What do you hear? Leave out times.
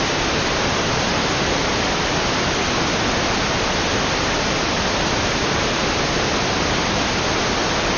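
A steady, even hiss of noise that never changes in level or character, with no distinct events in it.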